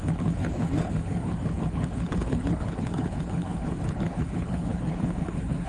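Yoro Railway 7700-series electric train running at speed, heard from the driver's cab: a steady rumble of wheels on rail with a low hum underneath.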